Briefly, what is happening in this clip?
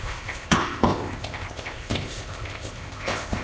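Taekwondo sparring.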